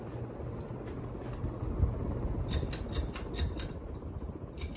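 Craftmade Yorktown ceiling fan running with a steady hum and whoosh of air. A quick run of sharp clicks comes about halfway through and a few more near the end, with a couple of low thumps.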